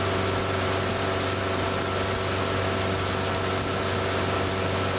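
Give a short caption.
Tow boat's motor running steadily at speed, a constant drone over the rush of water and wind.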